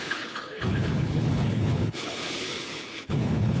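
Audience laughing loudly, swelling and dipping a few times.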